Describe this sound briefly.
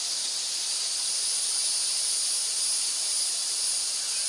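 Steady high-pitched drone of insects.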